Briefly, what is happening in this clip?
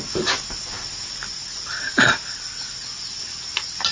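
Irregular sharp wooden clicks and knocks, about a dozen, as a stick-and-nail bird trap is handled and fitted together.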